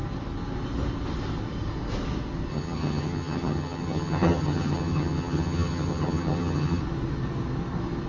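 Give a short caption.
Steady rumble and rolling noise of a train running on rails, heard from on board while a container freight train runs close alongside.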